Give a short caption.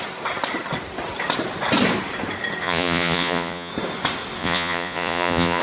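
Butane gas cartridge production line running: metal cans knock and clatter along a steel conveyor over the steady noise of the filling machinery, with repeated short bursts of hiss.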